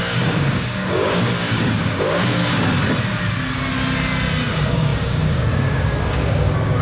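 Mercedes-AMG GT's twin-turbo V8 running at low revs as the car creeps forward, a steady deep rumble with no hard revving.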